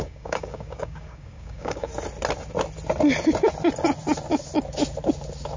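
Paper gift bag crinkling and rustling in quick crackles as a German shorthaired pointer puppy tugs at it and carries it off in her mouth. Over the second half, a run of about eight short laughs from a woman, a few a second, is the loudest sound.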